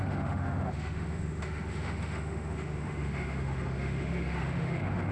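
Diesel tractor engine running steadily under load as it pulls a passenger-laden trolley, with a low, even engine note. The sound drops in level about half a second in and comes back up near the end.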